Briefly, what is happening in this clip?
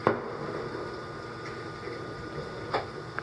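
Distant aerial firework shells bursting.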